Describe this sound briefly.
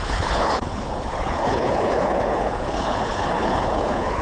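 Sea waves washing on a shingle beach, mixed with wind noise on the microphone, swelling and easing in slow surges.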